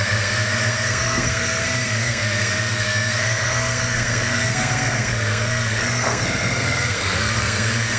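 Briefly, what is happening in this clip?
Quadcopter's electric motors and propellers running continuously, heard close up from a camera mounted on the airframe, with a steady whine whose pitch wavers up and down.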